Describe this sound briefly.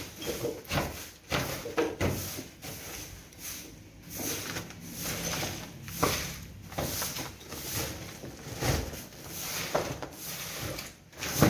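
Woven plastic rubble sacks rustling and crinkling as they are handled and shifted, in a run of irregular rustles and scrapes.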